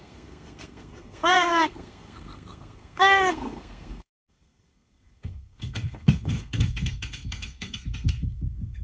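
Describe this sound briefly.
Domestic cats meowing: a couple of meows.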